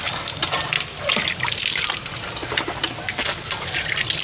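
Water gushing from a cast-iron hand pump's spout and splashing over hands as someone washes under it, rising and falling unevenly.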